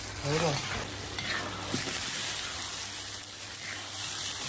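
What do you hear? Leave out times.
Hot oil sizzling in a large iron wok over a wood fire, while a metal spatula repeatedly scrapes and stirs the food around the pan.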